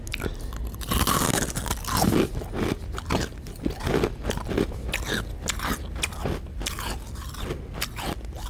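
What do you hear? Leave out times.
Refrozen crushed ice being chewed right at an earphone microphone: an irregular run of sharp crunches.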